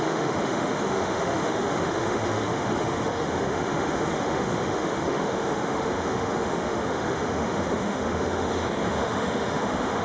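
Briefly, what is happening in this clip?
A creek in full flood, risen to around seven feet, rushing as a loud, steady roar of fast, churning muddy whitewater over rocks.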